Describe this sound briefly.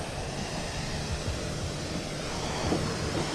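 Pressure washer spraying water onto a car's body: a steady hiss of the spray over a constant low hum.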